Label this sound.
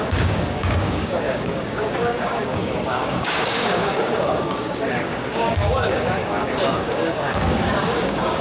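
basketball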